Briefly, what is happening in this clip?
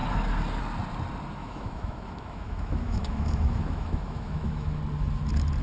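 Steady low rumble of a small vehicle carrying the camera along the pavement, with road and wind noise.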